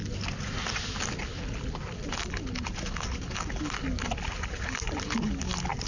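Capybara biting and chewing a crisp cabbage leaf: a quiet, irregular series of wet crunches and snaps, a few sharper ones about two, three and a half and four and a half seconds in.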